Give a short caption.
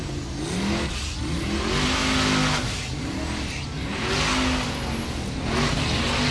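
Formula Offroad buggy's engine revving hard over and over, its pitch rising and falling with each blip of the throttle, as the tyres spin in loose dirt on a steep climb.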